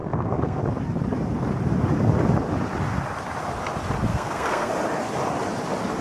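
Wind buffeting the microphone and skis hissing over snow during a downhill run, a steady rushing noise that cuts off sharply at the very end as the skier stops.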